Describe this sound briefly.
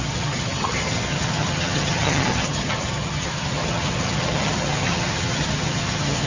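Heavy rain falling steadily.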